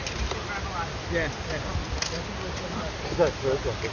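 People talking at a distance, with a laugh near the end and a few sharp clacks scattered through.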